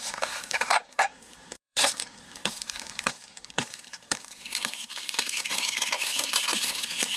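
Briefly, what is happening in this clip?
Hand scraping of fresh coconut from its half-shell with a knife over a steel plate, with long stretches of scraping and many sharp clinks and taps of metal on the plate, alongside knocks from a block of jaggery being broken up with a hand tool.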